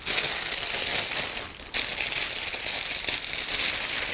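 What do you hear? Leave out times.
Clear cellophane wrap crinkling steadily as it is gathered up by hand around a dish of cookies, with a few brief pauses.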